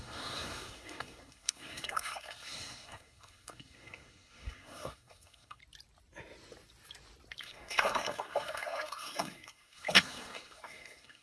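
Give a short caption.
River water sloshing and splashing in short, irregular bursts.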